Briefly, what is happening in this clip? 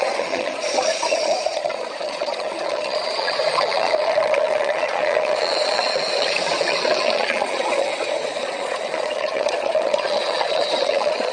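Underwater ambience picked up by a camera: a steady rushing water noise.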